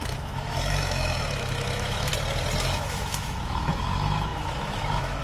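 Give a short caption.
Diesel engines of two farm tractors working under load as their front dozer blades push against a tree and a mound of earth.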